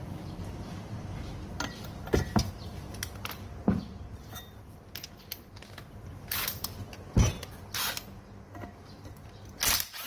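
Irregular sharp clicks and knocks, about a dozen, the loudest about seven seconds in, with a moment of complete silence near the end.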